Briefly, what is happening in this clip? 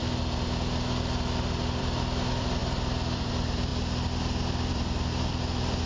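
Steady drone of a light jump plane's piston engine and propeller, heard from inside the cabin in flight, with rushing air noise over it.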